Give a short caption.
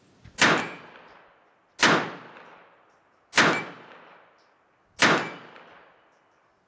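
1943 Mauser HSc .32 ACP pistol firing single shots, each with a short echo.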